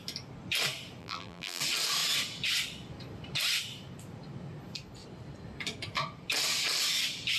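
Dagmara 700 Nm electric impact wrench hammering on a car's wheel nuts in several short bursts, the longest close to a second, as the lug nuts are undone.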